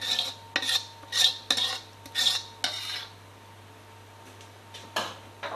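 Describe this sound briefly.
Metal ladle scraping and knocking against a wok as soup is ladled and poured into a bowl: a run of short clinks and scrapes, a pause.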